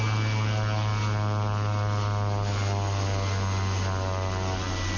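Kodiak 100's Pratt & Whitney PT6A turboprop running at low taxi power: a steady, loud propeller drone with a thin high turbine whine over it.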